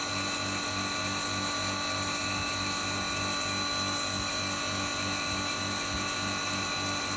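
Electric double-chamber maize grinding mill running steadily, with a high steady whine over a low hum that throbs at a regular rate.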